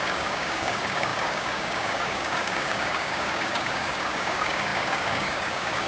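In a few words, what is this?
rain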